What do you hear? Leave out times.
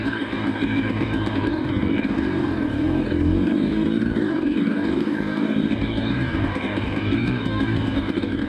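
Motorcycle engine running steadily while riding, its revs rising and falling slightly.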